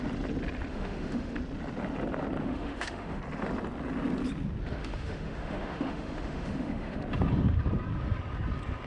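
Yeti 160e electric mountain bike riding fast down a dirt and gravel trail: tyres rolling over the surface and wind rushing on the microphone, with a sharp knock about three seconds in.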